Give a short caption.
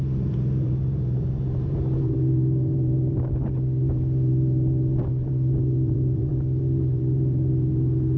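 Center-console fishing boat's engine running steadily under way, a low even engine note.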